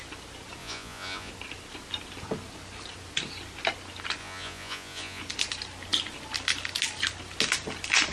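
Eating sounds: chewing snow crab meat, with sharp clicks and cracks of crab shell being pulled apart by hand. The cracks come thicker and louder near the end.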